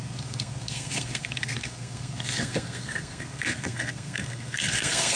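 Page of a children's picture book being turned by hand: faint paper rustling and small scrapes, a little louder in the second half.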